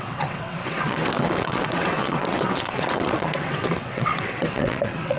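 Crunchy Cheetos being chewed and handled: a run of crackly crunches and clicks, with a few sharper clicks near the end.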